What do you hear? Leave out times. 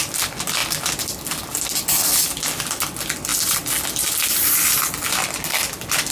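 Small snack wrapper of a Sakura Oreo cookie pack crinkling and tearing as it is worked open by hand: an uneven run of crackles and rustles that never settles.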